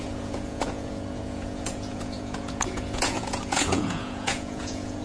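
A handful of light, sharp clicks and taps from hands handling the hard plastic folding storage box, irregularly spaced, over a faint steady hum.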